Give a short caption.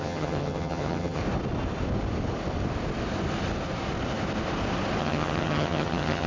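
Riding a motorcycle through city traffic: its engine running under a steady rush of road and wind noise, with other cars and scooters passing close by.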